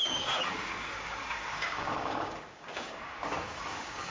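Aluminum sliding door panel rolling along its rail on newly fitted bearing rollers, a steady rolling rumble that dips briefly near the middle. A short high squeak comes right at the start.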